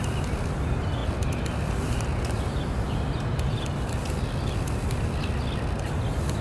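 Wind buffeting the microphone as a steady low rumble, with faint scattered ticks.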